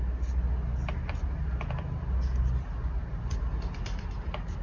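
Light, scattered clicks and taps of a marker pen and the steel machete blade being handled on a metal workbench while the spine is marked out, over a steady low hum.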